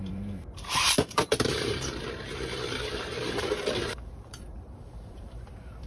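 A Beyblade spinning top launched into a clear plastic stadium: a quick whirring pull of the launcher and two sharp clacks as the top lands, then the top spinning and scraping around the plastic bowl for about three seconds before the sound stops suddenly.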